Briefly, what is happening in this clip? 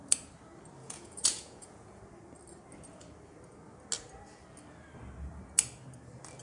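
Large tailor's shears snipping a small hole in a round cloth piece and being set down on the hard floor, giving a handful of sharp metallic clicks over faint rustling of cloth and beaded lace.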